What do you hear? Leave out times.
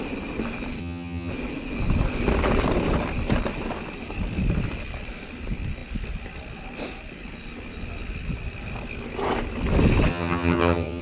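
Mountain bike riding down a dirt singletrack: knobby tyres rolling over dirt and the bike rattling.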